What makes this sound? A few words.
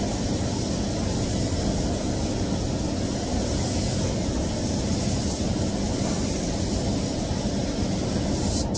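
spray gun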